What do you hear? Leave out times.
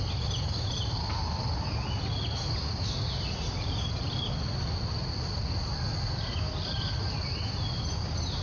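Insects trilling steadily at one high pitch, with a fainter pulsing trill above it at times. Scattered short chirps and a steady low rumble run underneath.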